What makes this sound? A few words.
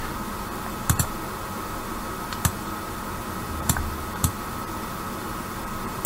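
computer mouse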